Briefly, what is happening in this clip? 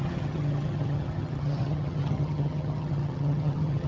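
Old car's engine and tyres on a wet road, heard from inside the cabin while driving: a steady low engine drone that fades and returns several times over a constant rumble and hiss.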